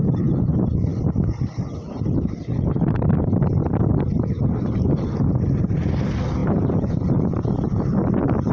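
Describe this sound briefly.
Wind rushing over the microphone of a phone riding on a moving bicycle: a loud, steady, buffeting rumble that hardly changes all through.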